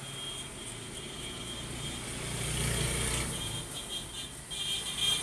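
A low engine hum that swells to a peak about two and a half seconds in and then fades, as of a motor vehicle going by.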